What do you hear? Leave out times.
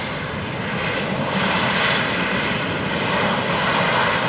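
Jet engines and runway rollout of an Airbus A320-214 with CFM56 turbofans just after touchdown.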